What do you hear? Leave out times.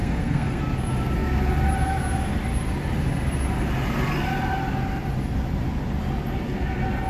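Slow city traffic heard from inside a car: a steady low engine and road rumble.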